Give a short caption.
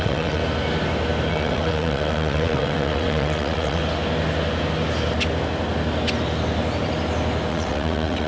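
Large container ship's engines and machinery: a steady low drone with several held tones.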